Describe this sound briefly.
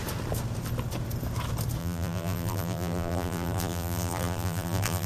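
Black Forest horse walking on arena sand, its hooves giving a soft, steady clip-clop with a few sharper clicks, over a low steady rumble.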